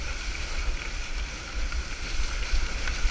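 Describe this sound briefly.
Wind buffeting the microphone of a handlebar-mounted action camera on a mountain bike ridden fast in a race pack, a steady low rumble, with a few sharp clicks now and then.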